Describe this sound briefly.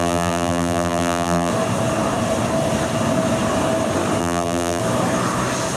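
Bombardier CRJ-700 taxiing, its two rear-mounted GE CF34 turbofans running at taxi power with a steady rush and a high, steady whine.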